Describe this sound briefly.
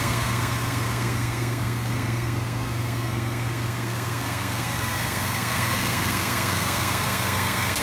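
Iveco Aifo diesel engine of a combine harvester running steadily at idle with a deep, even hum.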